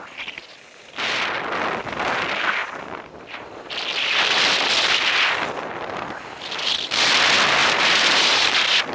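Wind rushing over an action camera's microphone as a skier runs downhill, mixed with skis hissing and scraping over the snow. It swells louder twice in the second half.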